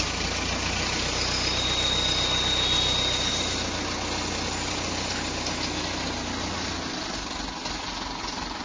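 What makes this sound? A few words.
crane engine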